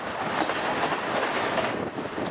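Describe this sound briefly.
Train running at speed, heard from a coach window: a steady dense rush with the clatter of wheels over the rails.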